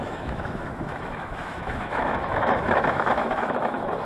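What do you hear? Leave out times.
Dog sled runners scraping and hissing over a packed snow trail, with wind buffeting the microphone.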